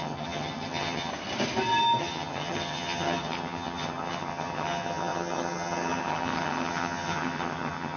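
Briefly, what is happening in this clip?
A vintage electric streetcar runs past on street track with a steady motor and running hum.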